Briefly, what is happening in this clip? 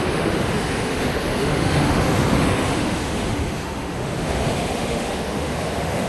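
Sea surf washing onto a sandy beach: a steady rush of breaking waves that swells and eases.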